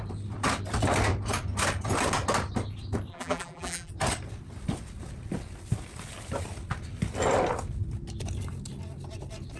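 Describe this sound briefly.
Small metal parts and a hex key clinking and tapping as clutch springs and spring bolts are fitted to the clutch pressure plate.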